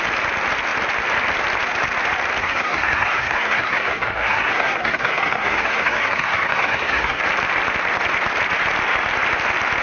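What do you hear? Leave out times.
Large audience applauding steadily, a dense even clapping that carries on without a break.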